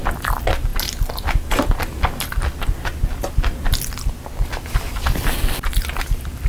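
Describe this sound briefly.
Close-miked eating sounds of a person biting and chewing spicy whole chicken and mandi rice eaten by hand. There are many small, sharp, irregular clicks and crunches throughout.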